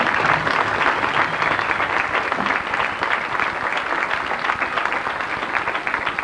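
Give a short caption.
Audience applauding.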